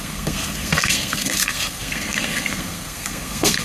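A few light clicks and taps from a metal lens adapter being handled in the fingers, spaced irregularly, the sharpest about a second in.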